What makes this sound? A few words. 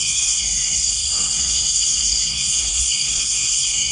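crickets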